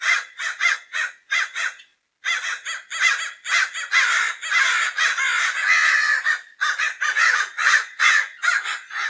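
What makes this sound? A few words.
birds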